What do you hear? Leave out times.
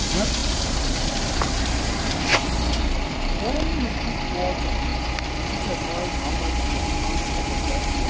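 Wheel loader's diesel engine running steadily as its raised bucket tips aggregate into a concrete batching plant's hopper.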